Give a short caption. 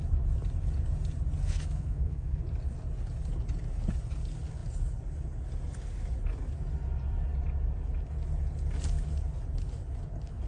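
Steady low rumble of an outdoor industrial work site picked up by a phone.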